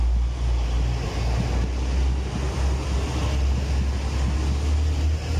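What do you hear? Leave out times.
TransPennine Express Class 185 diesel multiple unit passing close by.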